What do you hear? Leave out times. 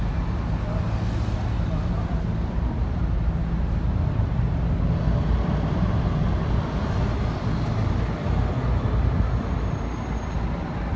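Road traffic on a busy city street: a steady low rumble of engines and tyres from passing cars and buses.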